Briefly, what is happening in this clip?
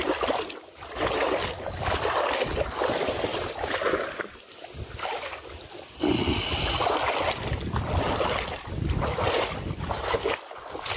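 A hooked snakehead thrashing and splashing at the surface of a shallow pond as it is pulled toward the bank, with wind buffeting the microphone.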